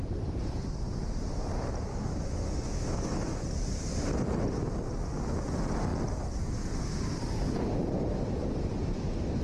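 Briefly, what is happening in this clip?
Freefall wind rushing over a skydiver's camera microphone: a loud, steady buffeting noise with a high hiss on top that swells and eases at times as the bodies shift in the airflow.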